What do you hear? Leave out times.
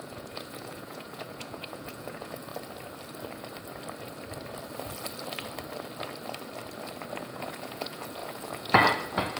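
Vegetable slices deep-frying in hot oil in a pot, a steady sizzle.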